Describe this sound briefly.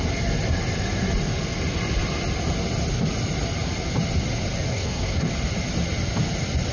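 Steam locomotive and its train of coaches passing at slow speed, with a steady hiss of steam throughout.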